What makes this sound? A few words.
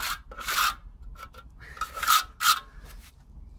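trowel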